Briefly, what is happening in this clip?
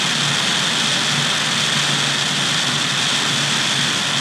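Steady background hiss with a faint low hum, the recording's own room and microphone noise.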